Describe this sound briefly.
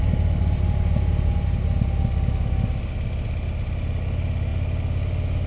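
Touring motorcycle engine running at cruising speed with road and wind noise.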